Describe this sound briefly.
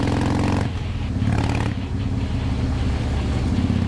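Harley-Davidson Heritage Softail Classic's V-twin engine running under way. Its pitch repeatedly climbs under throttle and drops back, several times.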